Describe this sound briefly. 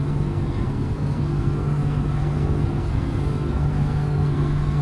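Kelana Jaya Line LRT train's linear-induction traction drive heard from inside the car.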